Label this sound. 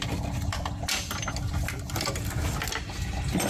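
cordless ratchet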